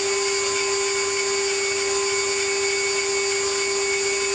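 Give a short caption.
Water-cooled spindle of a stone-engraving CNC router running with a steady high whine as the cutter engraves a stone plate.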